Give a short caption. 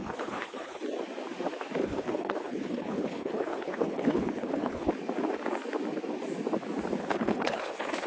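Passenger train running at speed, heard from an open coach door: a steady rush of wheels on rail and wind, broken by frequent clicks and rattles from the track.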